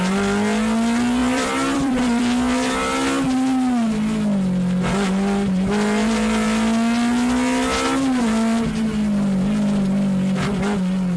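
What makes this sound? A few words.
car engine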